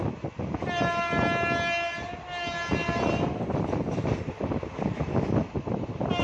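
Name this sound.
train horn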